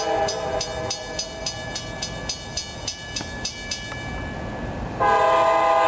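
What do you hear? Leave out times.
An approaching CSX diesel locomotive sounding its air horn in several long blasts, several notes together, the warning signal for a grade crossing.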